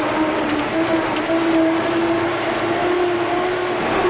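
Earthmoving scraper's diesel engine working hard as the machine drives across the dirt, heard from inside the cab, with a steady whine that climbs slowly in pitch as it gathers speed.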